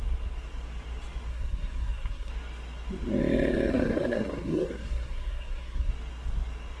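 A steady low hum runs throughout, with a short muffled murmur, like a voice, lasting about a second and a half near the middle.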